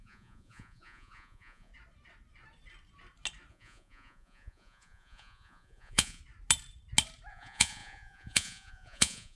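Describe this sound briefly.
Farmyard chickens clucking and calling.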